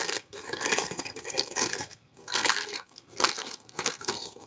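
Plastic packaging crinkling and rustling in irregular bursts as an item is handled.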